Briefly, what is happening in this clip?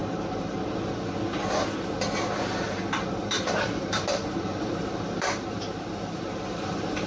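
Metal spoon stirring chunks of deer meat as they fry in a pan, scraping and knocking against the pan in irregular clicks.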